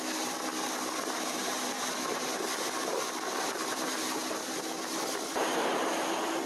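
Motorboat running at speed: a steady engine drone under the rush of wind and water off the hull. About five and a half seconds in, the wind and spray noise jumps louder.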